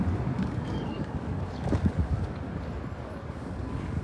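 City street traffic noise heard from a moving bicycle in a bike lane: a steady low rumble of road and wheel noise, with a few short low bumps about two seconds in.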